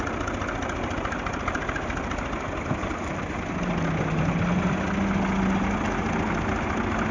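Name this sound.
tractor engine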